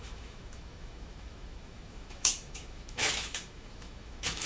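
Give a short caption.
Small handling sounds of craft materials at a table.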